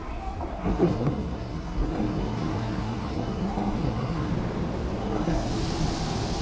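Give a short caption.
Keikyu 1500-series electric train pulling in alongside the platform as it slows to stop, with a steady heavy rumble from the wheels and running gear.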